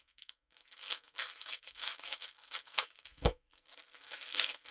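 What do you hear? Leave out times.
Clear plastic wrapping crinkling and rustling as it is cut and pulled off a roll of sticker tape with scissors, in two stretches.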